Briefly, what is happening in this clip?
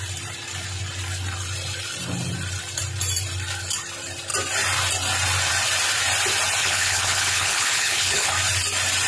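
Tomato, garlic and ginger paste sizzling in oil in a stainless steel kadai while a spatula stirs and scrapes through it, with clicks of the spatula against the pan.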